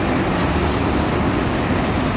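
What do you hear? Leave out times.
Steady broad rumble of jet aircraft engines across an airport apron.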